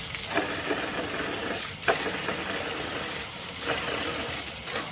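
Water pouring steadily from a plastic tap into a part-filled plastic bucket, splashing, with a sharper knock about two seconds in.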